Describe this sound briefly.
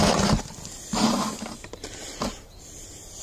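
Loose garden soil being tipped and worked into a raised bed, pattering and rustling in uneven bursts.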